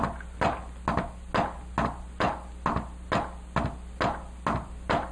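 Hand tapping on a whiteboard in an even run of sharp knocks, a little over two a second, beating out the S4 heart-sound rhythm (S4, S1, S2) as a stand-in for what is heard through a stethoscope.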